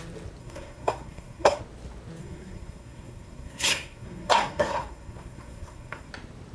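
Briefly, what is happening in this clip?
Wooden spatula and spoon scraping and knocking against a wok as fried rice is stirred and tossed. The strokes come irregularly.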